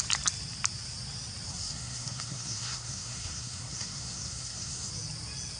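Steady high chirring of forest insects, with a quick run of about six sharp clicks in the first second over a low steady rumble.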